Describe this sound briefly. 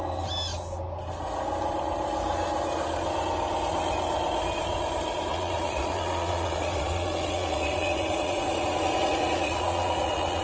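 1/14-scale hydraulic RC wheel loader running: a whine of several tones from its electric drive and hydraulic pump that rises and falls in pitch as it pushes a load of snow with its box plow.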